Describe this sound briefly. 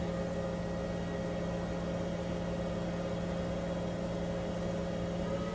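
Large mobile crane's diesel engine running with a steady hum.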